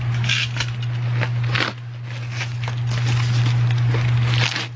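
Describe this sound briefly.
A heavily taped cardboard box being cut open with a box cutter and handled: tape and cardboard crackling and scraping in short strokes, and the box being shifted and tipped up, over a steady low hum.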